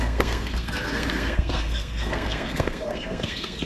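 Footsteps on a dirt-and-stone path, irregular soft knocks of walking, with a low rumble in the first half and a few faint high chirps in the second half.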